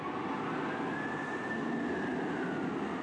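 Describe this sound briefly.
Fire engine's siren wailing.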